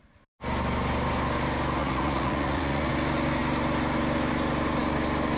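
A small engine running steadily at an even, constant speed, loud and unchanging; it cuts in suddenly about half a second in.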